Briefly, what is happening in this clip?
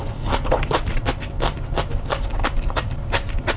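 Close-up chewing of crisp sea grapes, a dense run of tiny pops and clicks as the beads burst in the mouth.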